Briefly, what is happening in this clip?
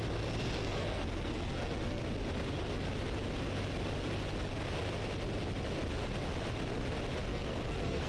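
Motorcycle engine running at road speed under loud, steady wind rush over a helmet-mounted camera, with the low engine note shifting a little now and then.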